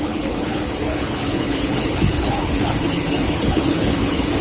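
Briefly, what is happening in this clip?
Mumbai suburban local train running, heard from on board at an open door: a continuous rumble of wheels on track under a steady hum, growing gradually louder.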